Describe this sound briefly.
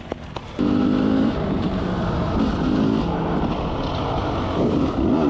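Enduro motorcycle engine running under way, its pitch rising and falling over and over as the throttle is opened and closed.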